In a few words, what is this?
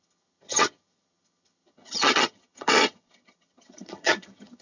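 impact driver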